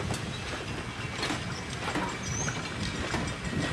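Passenger coaches of a heritage train rolling past: a steady rumble of wheels on rail with irregular clicks and knocks.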